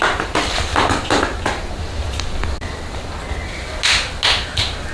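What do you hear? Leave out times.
Sharp slaps of a massage therapist's hands striking a client's arm in quick percussive massage strokes, in three runs separated by short pauses.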